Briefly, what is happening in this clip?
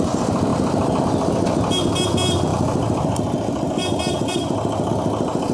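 Yamaha MT-15's 155 cc single-cylinder engine running at low revs as the motorcycle is ridden slowly.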